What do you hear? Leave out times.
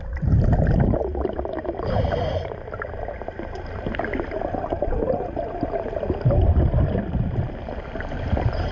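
Underwater sound of a diver breathing through a regulator.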